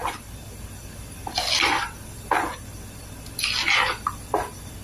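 A metal spoon stirring and folding thick flour batter in a plastic bowl: a series of short, irregular wet squelching strokes, roughly one a second, the loudest about halfway through.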